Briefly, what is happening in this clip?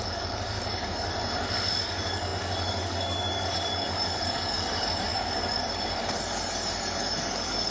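WDG-4D diesel-electric locomotive running past under power, its EMD 16-cylinder two-stroke diesel engine giving a deep, fast-pulsing rumble over a steady high whine.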